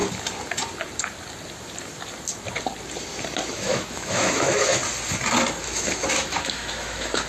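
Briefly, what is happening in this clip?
Tornjak dog chewing a raw bone, with irregular bouts of crunching and cracking.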